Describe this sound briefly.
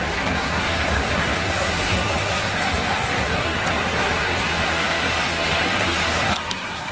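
New Holland CX combine harvester running under load while harvesting maize with an eight-row Geringhoff corn header: a steady low engine drone with scattered clicks and cracks.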